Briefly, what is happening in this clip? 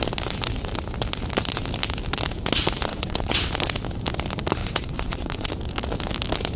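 Wood fire crackling in a fireplace: a dense, irregular run of small pops and snaps over a faint steady low rumble.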